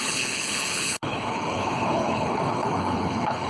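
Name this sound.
engine cylinder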